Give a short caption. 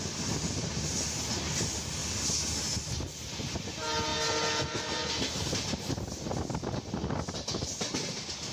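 A passenger train running at speed, heard from an open coach doorway: wheels clattering on the rails with rushing wind.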